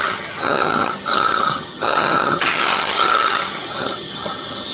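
Heavy, quick breathing close to a handheld camcorder's microphone, one breath after another. Two sharp cracks cut in, one about halfway through and one near the end.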